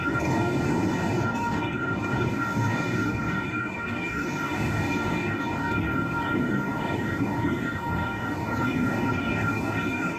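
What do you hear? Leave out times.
A double-stack intermodal freight train of TTX well cars rolls steadily past, its wheels and cars giving a continuous rumble. Several steady high ringing tones sound over it throughout.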